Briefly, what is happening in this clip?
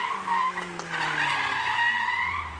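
Car engines running hard as cars pass at speed, in a series of short clips that cut off abruptly.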